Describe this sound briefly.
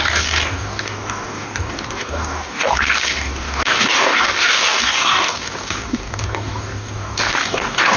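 River water splashing and sloshing in irregular bursts, stirred by hands in the shallows.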